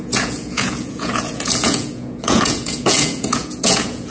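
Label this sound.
spoon stirring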